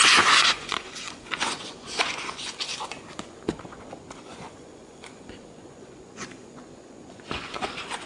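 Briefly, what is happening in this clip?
Pages of a paperback book being flipped and turned by hand, rustling in bursts. The first part is quiet apart from a few light handling ticks.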